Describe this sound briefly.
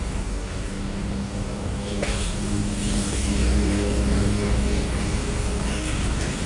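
Mercedes-Benz OH-1626 coach's rear-mounted six-cylinder turbodiesel running as the bus pulls away and drives slowly past.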